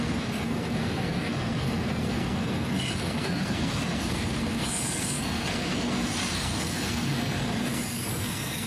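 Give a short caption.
Norfolk Southern double-stack container cars rolling past, their steel wheels making a steady rumble on the rails.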